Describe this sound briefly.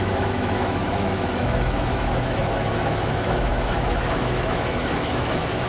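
Skid-steer loader with a cold-planer milling attachment working asphalt at the road edge: its diesel engine runs steadily under load over a grinding noise, the engine note shifting up and down several times.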